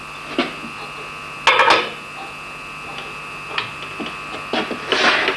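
Steel tools and a steel-backed diamond block being handled on an axe-grinding jig: a few knocks, the loudest about one and a half seconds in, then a short scraping stroke near the end, over a steady electrical hum.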